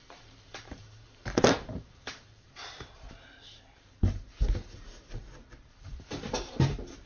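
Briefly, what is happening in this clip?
Irregular clicks, knocks and rattles of the sheet-metal housing and plastic grille of a Broan 655 bathroom heater/exhaust fan being handled and worked on with a screwdriver.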